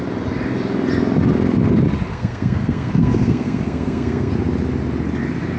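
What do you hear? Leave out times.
Outdoor urban background noise.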